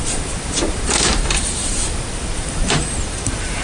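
Aluminium side panel of a Power Mac G5 being unlatched and lifted off the case: a loud scrape about a second in, then a few light clicks near three seconds.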